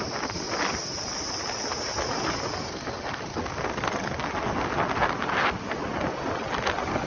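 Wind buffeting the microphone of a camera on a moving motorcycle: a loud, dense rushing rumble that swells in gusts, with the ride's engine and road noise buried in it.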